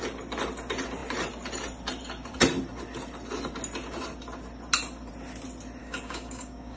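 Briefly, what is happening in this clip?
Metal clicking and clinking of a brass mortise lock and its trim being handled and fitted into a door by hand.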